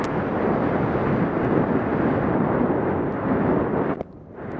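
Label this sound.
wind noise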